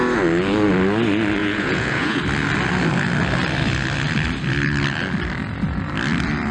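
Motocross bikes racing, their engines revving up and down and running hard under throttle.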